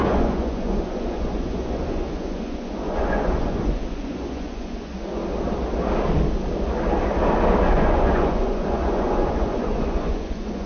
Soundscapes > Nature
Recorded in the ruins of an old haunted windmill on the island of Tinos, Greece.
creepy, sinister